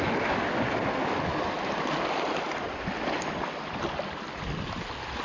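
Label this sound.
waves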